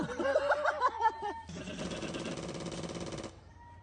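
A man yelling and exclaiming in wordless, sliding cries, then a steady buzzing noise of about two seconds that cuts off abruptly.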